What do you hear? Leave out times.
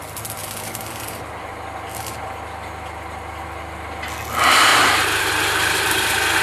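Stick (arc) welding on steel: the electrode's arc crackles in a few short bursts.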